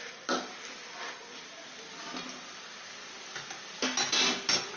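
A steel spatula knocks once against a steel pan of faintly sizzling amaranth greens about half a second in; near the end comes a quick run of sharp, ringing metal clinks as the spatula and steel lids are set down and handled.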